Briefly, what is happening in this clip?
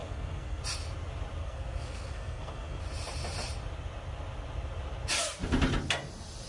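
Diesel engine of a Freightliner Cascadia semi truck running steadily.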